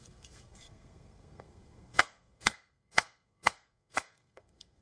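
A block of wood knocking five times, about two knocks a second, against the back of an airsoft pistol's slide to drive out the auto selector pin, followed by two faint clicks.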